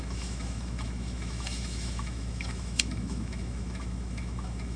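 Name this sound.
hum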